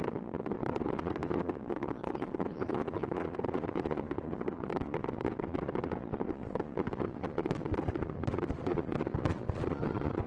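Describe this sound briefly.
Fireworks display going off in a dense, continuous barrage: a rapid, unbroken stream of cracks and pops.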